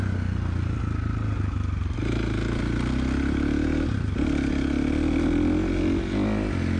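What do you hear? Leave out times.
Motocross dirt bike engine heard up close from the rider's chest, revving up and falling back again and again as the rider accelerates and shuts off through the track, with scattered knocks and rattles from the bike.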